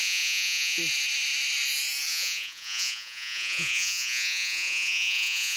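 Cicada calling: a loud, steady high buzz that breaks off briefly about three seconds in, then resumes.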